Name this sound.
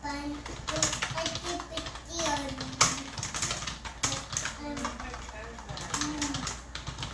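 computer keyboard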